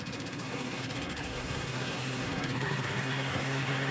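Snowmobile engine running steadily while riding across the ice, growing gradually louder.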